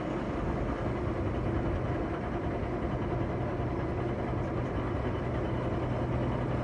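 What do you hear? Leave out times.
HSB class 199.8 narrow-gauge diesel locomotive 199 874-9 running with a steady low engine drone.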